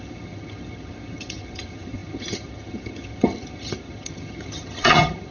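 Small aluminium mini tripod being handled, its legs and head giving a few light clicks and taps, with one louder short knock about five seconds in.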